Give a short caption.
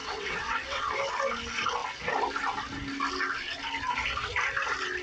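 Hot cooking oil sizzling and crackling as a deep-fried pork leg is lifted out of the pot after its first fry.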